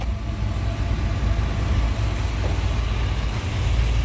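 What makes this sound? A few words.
vehicle engine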